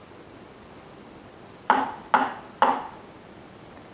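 Three sharp knocks about half a second apart, each ringing briefly: a toddler's cup striking a wooden end table.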